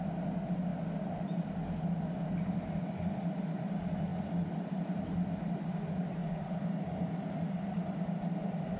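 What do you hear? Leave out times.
Kaiser S2-4 walking excavator's diesel engine running steadily while the machine lifts its legs and moves off on its wheels.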